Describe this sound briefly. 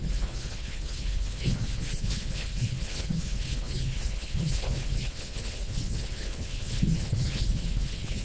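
A hand-held whiteboard eraser rubbing across the board in steady, repeated back-and-forth strokes, wiping off marker writing.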